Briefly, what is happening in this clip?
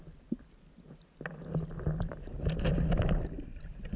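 Muffled underwater sound of water moving around a submerged camera.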